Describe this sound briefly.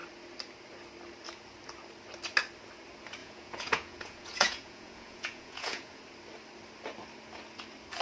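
Crisp fresh lettuce and raw vegetables being chewed and handled while eating a glass-noodle seafood salad: about ten irregular sharp crunches and snaps.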